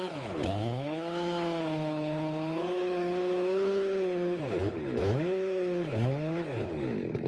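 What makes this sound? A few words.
chainsaw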